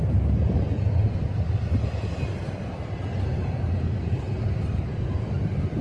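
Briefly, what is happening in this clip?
Double-stack intermodal container train passing close by: a steady noise of steel wheels on rail and rattling well cars.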